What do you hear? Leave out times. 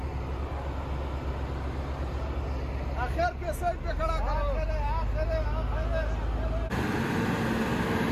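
A heavy vehicle's engine running with a steady deep rumble.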